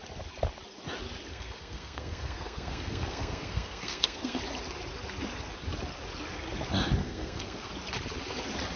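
Rain and wind noise with water trickling, and a few short knocks.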